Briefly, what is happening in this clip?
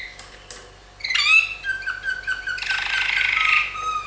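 Two caged domestic canaries singing in duet.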